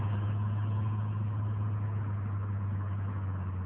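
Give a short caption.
Tractor diesel engine pulling a subsoiler through the soil, running under load with a steady low drone.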